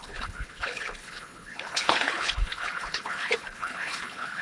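Shallow water splashing and sloshing as someone wades and works a round hand sieve through it to scoop shrimp, the splashes coming thicker from about two seconds in.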